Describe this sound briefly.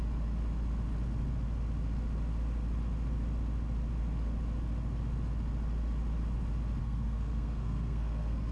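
1932 Ford Model B's four-cylinder engine running steadily as the car cruises, heard from inside the cabin along with the rumble of the road.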